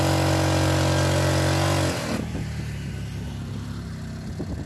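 Motorcycle engine held loud at steady high revs, then dropping back about two seconds in to a quieter, lower running.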